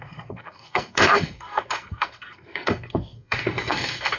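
A plastic prying tool working at the edge of an all-in-one PC's clip-on plastic back cover: a sharp knock about a second in, then several lighter clicks and knocks, and a rougher scraping stretch near the end.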